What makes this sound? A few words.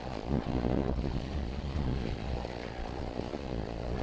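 wind noise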